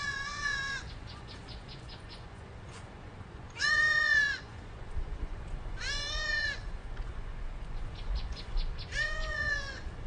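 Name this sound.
goat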